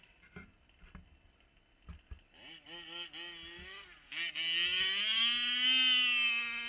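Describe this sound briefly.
Radio-controlled cars driving past, their motors revving and rising and falling in pitch.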